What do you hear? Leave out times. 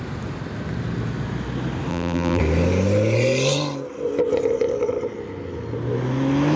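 BMW M235i's turbocharged straight-six through an aftermarket Armytrix exhaust, accelerating hard several times. The engine note climbs in pitch through each gear and drops at each upshift.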